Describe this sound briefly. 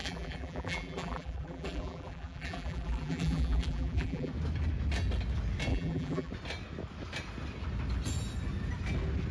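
Freight train of open gondola cars rolling past close by: a steady low rumble from the cars, with wheels clicking sharply over the rail joints.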